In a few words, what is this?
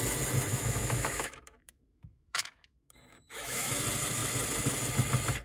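cordless driver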